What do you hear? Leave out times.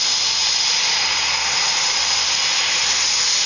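Twin Eurojet EJ200 turbofans of a Eurofighter Typhoon T jet fighter taxiing.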